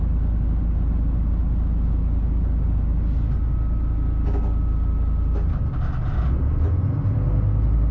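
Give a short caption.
Diesel railcar running along the line, a steady low rumble heard from inside the driver's cab.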